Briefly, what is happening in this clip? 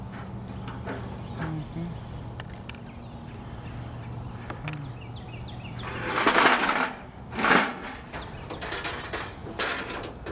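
Knocks and clatter as a Coleman two-burner propane stove is handled and its lid and windscreen flaps are opened on a wooden picnic table.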